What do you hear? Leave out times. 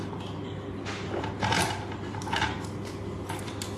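Parts of a die-cast and plastic toy cannon being pulled apart and clicked together by hand: a few sharp clicks and clacks.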